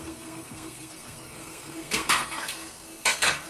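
Metal fork scraping and clinking against an aluminium wok while stirring diced vegetables, in two short bursts: one about two seconds in and one near the end.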